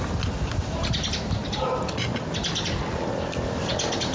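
Small birds chirping in short, quick high-pitched clusters, repeated several times. There is a single sharp click about two seconds in.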